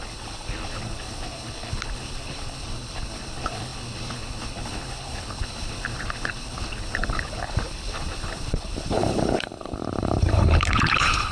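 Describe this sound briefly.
Water sounds around an underwater camera.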